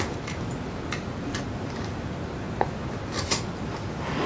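A handful of faint, irregular clicks and taps as small screws and fiberglass quadcopter frame plates are handled and fitted together, the sharpest about three and a half seconds in.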